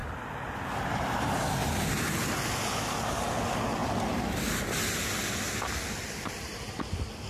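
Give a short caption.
A Ram pickup truck passing on a wet, slushy road.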